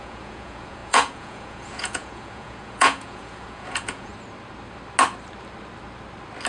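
KalibrGun Cricket PCP air rifle trigger mechanism being cocked and released by hand three times, testing a light 'hair trigger' second-stage sear setting. Each release is a sharp metallic snap, about two seconds apart, and each is followed by a pair of light clicks as the mechanism is cocked again and the sear latches.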